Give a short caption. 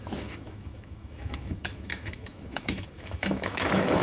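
Foil-wrapped lithium pouch cells crinkling and rustling as they are pulled apart by hand, with scattered small clicks and taps.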